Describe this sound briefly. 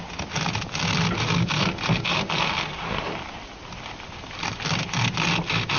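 A kitchen knife chopping fresh green stalks on a wooden cutting board.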